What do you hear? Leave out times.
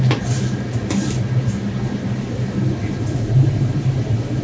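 Long kitchen knife cutting through raw bluefin tuna, with wet squishing and scattered short clicks as the blade and hands work the flesh. A steady low hum runs underneath.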